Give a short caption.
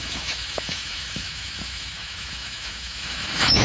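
Korsar 4 Widowmaker firecracker burning: the fuse hisses steadily with a few faint crackles.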